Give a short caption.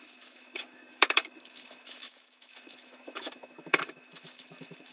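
Baking parchment crinkling and rustling under raw lamb shoulders as they are handled and turned.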